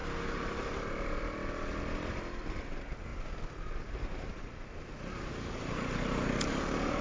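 Motorcycle engine running on the move, with heavy wind rumble on the microphone. The engine note eases off slightly early on and climbs again near the end as the bike accelerates.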